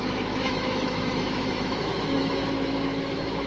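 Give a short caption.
Diesel engine of a Case 770 backhoe loader running under load as it digs and loads earth, with a Sonalika tractor's engine idling alongside. The engine note holds steady and steps up and down in pitch now and then.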